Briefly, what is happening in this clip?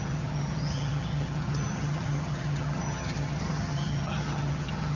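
Sparse, irregular soft taps and clicks as a leafy herb brush dabs sauce onto a corn cob roasting over embers, over a steady low hum, with short high chirps here and there.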